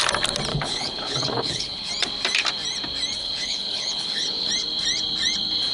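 Night-time outdoor chorus: a steady high insect drone with a short rising chirp repeating two or three times a second. A cluster of sharp clicks at the start and another about one and a half seconds in come from handling the scoped air rifle.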